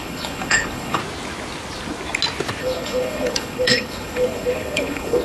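Metal teaspoons clinking against small glass bowls and tea glasses: a few sharp, short rings about a second apart, the loudest about four seconds in.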